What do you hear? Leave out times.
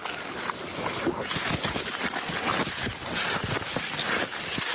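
Footsteps crunching and rustling through dry grass and brush, an irregular run of crackles and scuffs.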